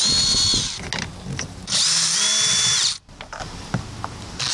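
Cordless drill-driver backing out the Phillips screws of a truck door panel. Its motor runs twice with a steady whine, about a second each: once at the start and again about two seconds in.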